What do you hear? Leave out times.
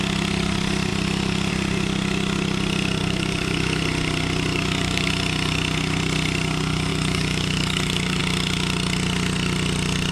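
Modified pulling garden tractor's engine running loud and steady under load as it drags a weight-transfer sled, its pitch holding nearly even.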